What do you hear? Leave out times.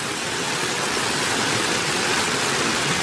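Mountain stream rushing over boulders in white-water rapids, a steady loud rush of water running high, which looks to have risen after heavy rain.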